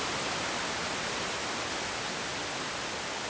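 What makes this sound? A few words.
race cars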